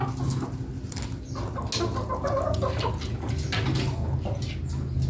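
Roosters clucking low, with scattered short taps and clicks of beaks pecking grain off a sandy floor.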